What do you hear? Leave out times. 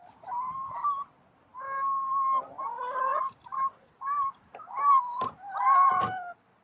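Laying hens calling, a string of drawn-out clucking calls one after another.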